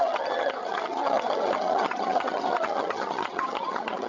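Audience clapping and cheering, with many voices calling out over one another and a stream of sharp hand claps.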